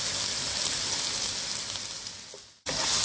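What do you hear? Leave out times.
Diced red onion and garlic sizzling in hot oil in a nonstick pan, stirred with a wooden spatula.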